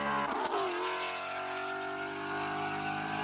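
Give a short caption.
Straight-piped Ford Mustang GT's V8 accelerating hard past the roadside, its exhaust note climbing through each gear and dropping at each shift. Several separate pulls follow one another, with abrupt cuts between them.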